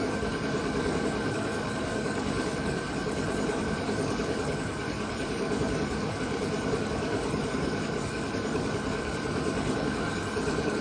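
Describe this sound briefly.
ALCK6163X1500 CNC lathe running steadily, turning a workpiece under flood coolant: a continuous mechanical drone of spindle, cutting and coolant spray, with faint steady high tones.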